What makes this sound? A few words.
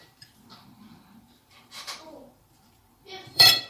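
spoon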